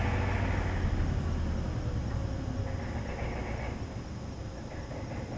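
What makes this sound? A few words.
engine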